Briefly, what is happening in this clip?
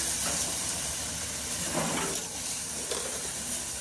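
Tractor-driven maize sheller running with a steady mechanical noise and hiss, with scattered sharp knocks.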